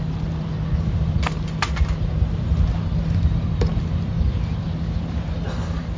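A steady low motor hum with a rumble beneath it. A few sharp clicks come about one and a half, two and four seconds in.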